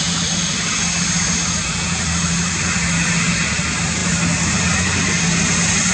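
Airbus A320 jet engines running steadily as the airliner taxis: an even rush with a thin, high, steady whine on top and a low hum beneath.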